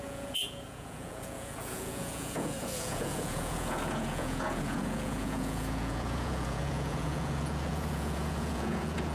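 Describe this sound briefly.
Komatsu PC230-11 hydraulic excavator working, its engine and hydraulics running with a steady whine, as two bucket loads of rock and earth slide and rattle into a steel tipper truck body. Later a deeper diesel engine rumble builds and stays loud.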